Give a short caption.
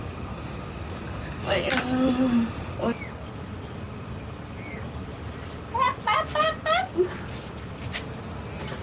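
Steady, high-pitched insect trilling, like a cricket chorus.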